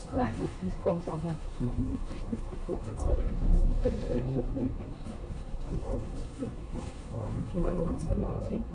train from munich to rosenheim, passengers
passengers talking in the train, especially two army conscripts reflecting on their work. recorded june 6, 2008. - project: "hasenbrot - a private sound diary"
Vaterstetten, Germany